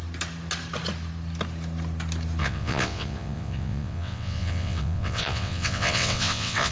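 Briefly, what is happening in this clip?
A cardboard charger box and its packaging being handled on a rubber bench mat: scraping, crinkling and scattered knocks, with a steady low hum underneath.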